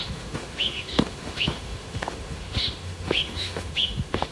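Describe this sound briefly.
A small bird chirping.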